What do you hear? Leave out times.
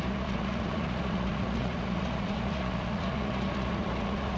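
Triumph Tiger 1200 motorcycle's three-cylinder engine running steadily under way up a climbing mountain road.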